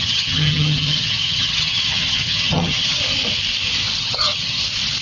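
Squid and oyster sauce sizzling in a hot steel wok, a steady frying hiss. A metal spatula knocks against the wok about three seconds in and again a second or so later.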